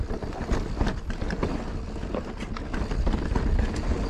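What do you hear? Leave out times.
Mountain bike riding down a loose, rocky dirt trail: steady wind rumble on the mic, tyres crunching over gravel, and many quick rattles and knocks from the bike over the rocks.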